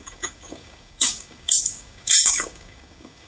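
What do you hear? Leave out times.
Close-miked wet mouth sounds from eating hummus off the fingers.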